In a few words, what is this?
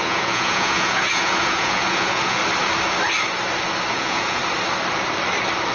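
cockatoo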